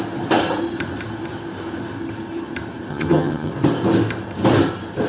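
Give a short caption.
InterRegio passenger train running, heard from inside the carriage: a steady rumble and hum with irregular clunks as the wheels cross rail joints and points.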